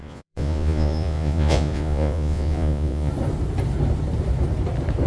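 Steady low rumble of a vehicle in motion, starting abruptly after a brief dropout less than half a second in and running on evenly.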